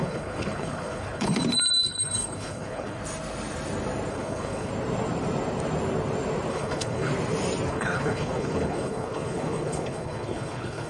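Steady workshop machinery hum, with a sharp metallic clatter and brief high ringing about one and a half seconds in.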